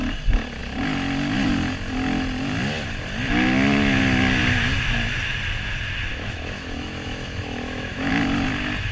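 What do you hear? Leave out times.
Husqvarna FE 250 four-stroke single-cylinder dirt-bike engine revving up and backing off again and again as it is ridden over a dirt track, heard from the rider's helmet. A few sharp knocks cut through it.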